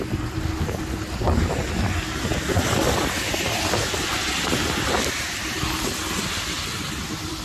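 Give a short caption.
Wind buffeting the microphone on a moving e-bike, over a constant low rumble from the ride and a faint steady hum that comes and goes.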